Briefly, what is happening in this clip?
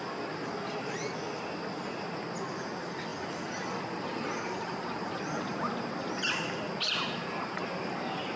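Forest birds chirping.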